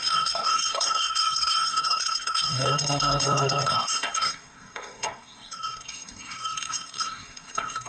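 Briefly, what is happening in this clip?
Livestock bells clank and ring steadily and densely as a sheep flock moves.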